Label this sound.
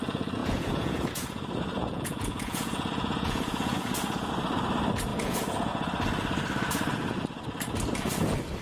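motorized bicycle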